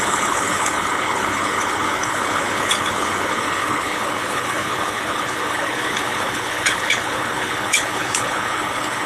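CNC milling machine spindle running with an end mill cutting aluminium plate under coolant: a steady hiss and whir. A few short sharp knocks come about seven to eight and a half seconds in, as the cut-out part, milled without holding tabs, breaks free.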